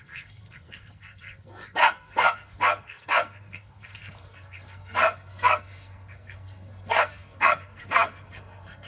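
Ducks quacking loudly in short series: four quacks starting nearly two seconds in, two more about three seconds later, then three near the end, each series about half a second between quacks.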